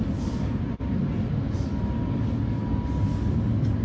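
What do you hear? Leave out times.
Oslo Metro train heard from inside the carriage while running: a steady low rumble of wheels on rail.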